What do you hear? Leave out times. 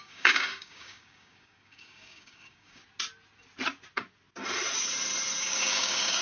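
Band saw cutting through 4 mm steel plate: the blade rasps through the metal in two long, steady runs.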